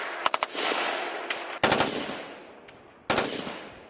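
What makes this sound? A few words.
rifle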